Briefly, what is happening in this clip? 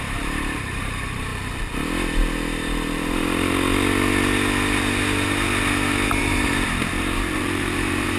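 Suzuki DR-Z dual-sport motorcycle's single-cylinder four-stroke engine running under way, its pitch rising and falling several times with throttle and gear changes, with the bike clattering over gravel.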